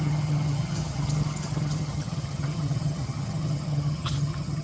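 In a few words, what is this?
motorcycle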